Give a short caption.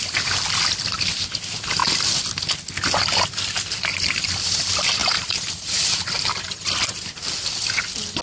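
Hands sloshing and splashing in shallow muddy water, with irregular wet splashes and squelches.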